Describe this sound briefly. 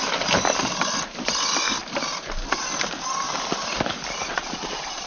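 A Sur-Ron electric dirt bike walked down a steep rocky trail: footsteps and tyres crunching and rattling over loose stones and dry leaves, with many short clicks and knocks from the bike.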